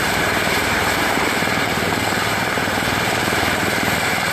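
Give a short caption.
Airbus EC145 T2 helicopter running steadily on the helipad, its twin turboshaft engines and rotors giving a loud, even noise.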